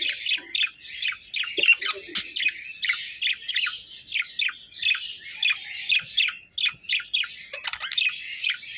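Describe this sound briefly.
Budgerigars chirping and warbling in quick, short notes.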